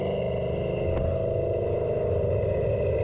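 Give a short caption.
Exhaust note of a cammed Camaro SS V8 with an MBRP exhaust, running under way.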